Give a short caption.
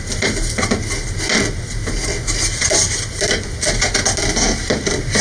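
Light rustling and small clicks of hands handling a paper rocket body tube and tying a shock cord around it.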